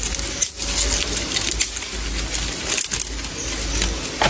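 Irregular light clicks and rustles of dry twigs and tinder being handled and packed into a fire pit before lighting.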